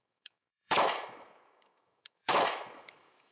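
Two pistol shots from a compact Smith & Wesson carry pistol, about a second and a half apart, each dying away quickly.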